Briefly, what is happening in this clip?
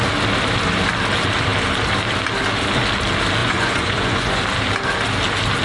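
Garlic-soy sauce boiling hard around chicken thighs in a frying pan over high heat: a steady bubbling sizzle as the sauce reduces and thickens. A few light clicks come from a spoon basting the meat.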